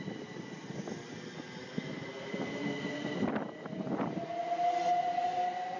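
c2c Class 357 Electrostar electric multiple unit pulling away from the platform, with a low rumble and a steady high tone. A couple of sharp knocks come from the train about two and a half and three and a half seconds in. Then the traction motors' whine starts and rises slowly in pitch as the train accelerates.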